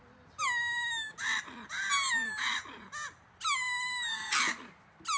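Ring-tailed lemurs calling: loud repeated wailing calls, each sliding down in pitch and then holding, about every second and a half, with shorter calls in between.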